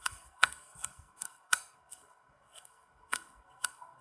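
Homemade toothpaste-and-salt 'kinetic sand' being crumbled by hand in a plastic bowl, giving a string of sharp, irregular crunches. The salt crystals make it 'super duper crunchy'.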